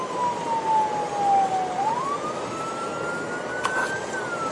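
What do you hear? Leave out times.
Police car siren heard from inside the cabin of a Ford patrol car.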